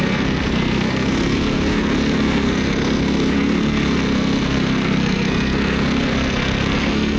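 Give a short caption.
Briggs & Stratton LO206 kart engine, a single-cylinder four-stroke, running under racing load.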